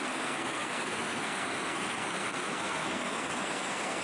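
Waterfall pouring steadily over a rock ledge and splashing onto boulders below: a continuous rush of falling water.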